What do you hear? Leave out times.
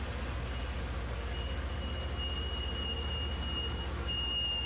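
LORAM rail grinder train rolling past close by: a loud, steady, deep rumble of its engines and wheels on the rails.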